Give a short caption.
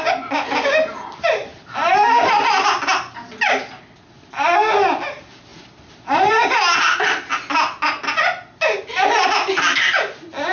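A seven-and-a-half-month-old baby's belly laughs, coming in repeated bouts of quick, breathy, high-pitched "ha" pulses with short pauses for breath between bouts.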